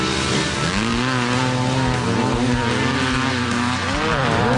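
Two 1981 Maico 490 two-stroke motocross engines revving hard under racing load. The pitch climbs about a second in, holds, dips just before four seconds and climbs again.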